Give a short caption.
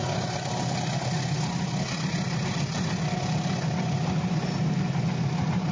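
Diesel locomotive engine growing steadily louder as a passenger train approaches, a low drone that builds throughout.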